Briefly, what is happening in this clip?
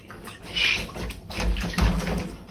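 Owl bathing in a shallow bowl of water, splashing in bursts as it dips and flaps its wings.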